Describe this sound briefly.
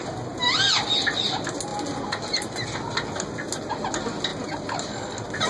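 Pair of Indian ringneck parakeets in a wire cage.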